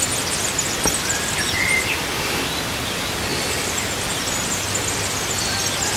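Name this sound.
ambience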